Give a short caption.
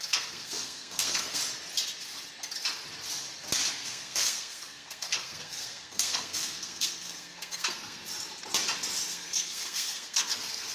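A 42-point automatic welded wire mesh machine running: its spot-welding heads and mesh-pulling carriage make repeated sharp metallic clanks and knocks, cycle after cycle, as cross wires are welded onto the mesh.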